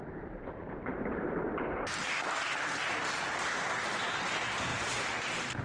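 Audience applauding. It gets louder and brighter about two seconds in, then cuts off abruptly shortly before the end.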